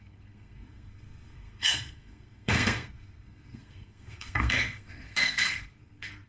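Stainless-steel pressure cooker and its lid being handled: about five separate metal clanks and knocks, some with a brief ring.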